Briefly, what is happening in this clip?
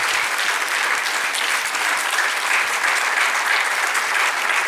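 Audience applauding steadily at the close of a talk.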